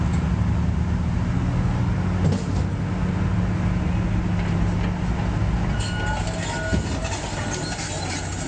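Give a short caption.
Heavy tracked excavator's diesel engine working steadily under load.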